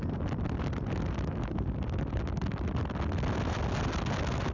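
Strong wind buffeting the microphone on a speeding open motorboat, mixed with the steady noise of the boat running over the water.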